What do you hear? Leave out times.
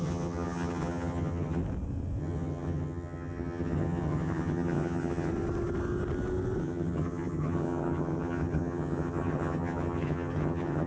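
Kawasaki Ninja 400 parallel-twin engine with an aftermarket full exhaust, ridden hard under heavy wind rush.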